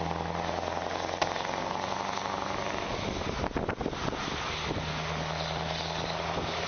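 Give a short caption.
Scania trucks pulling away and passing. The engine note climbs, drops and climbs again at each gear change as they accelerate, with tyre noise from passing traffic.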